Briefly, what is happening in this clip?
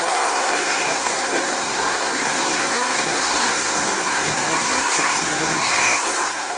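Chainsaw cutting back dead brush.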